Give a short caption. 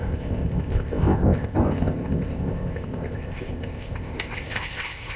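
Mountain bike ridden down a rough singletrack, clattering and rattling over stones and roots, with wind rumbling on the microphone.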